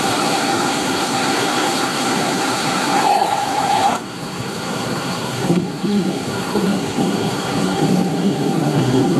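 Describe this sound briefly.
Light airplane's engine and propeller droning with wind noise, heard from inside the cabin.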